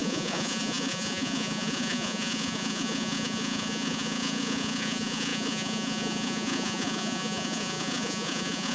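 A steady engine hum, like a motor idling, with a few faint light ticks of metal parts being handled.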